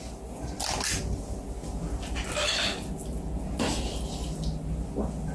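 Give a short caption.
Handling of a metal fork while scooping and spreading egg salad onto bread.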